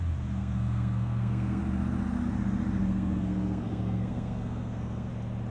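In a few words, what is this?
engine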